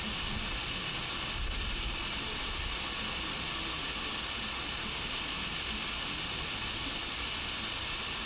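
Steady background hiss of outdoor garden ambience, with a brief low rumble about one and a half seconds in.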